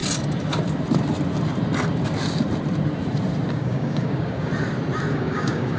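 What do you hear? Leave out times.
A tortoise squeezing through a door gap, its shell and claws scraping and clicking against the door and the metal threshold.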